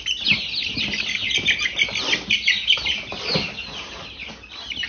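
A brood of young chicks peeping all together: many short, high, overlapping chirps, with a few soft thumps from handling among them.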